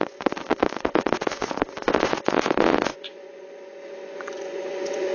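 MIG welder arc crackling and spitting as a short weld is laid on steel tubing, lasting about three seconds before it cuts off. A steady hum runs underneath.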